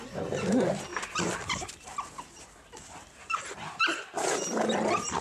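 Old English Sheepdogs playing together, making rough growling noises about half a second in and again after four seconds, with short whines and yips in between.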